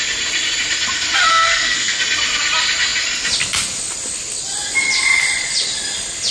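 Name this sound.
rooster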